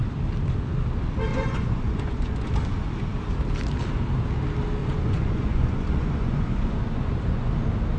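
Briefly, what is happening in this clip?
Steady traffic and road noise with a low wind rumble on the microphone while riding an e-bike in the cold.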